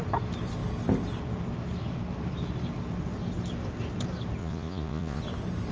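Backyard hens: a short call right at the start, then quiet, with faint high chirps from about three and a half seconds in over a steady low background hum.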